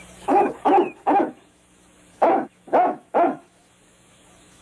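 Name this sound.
dog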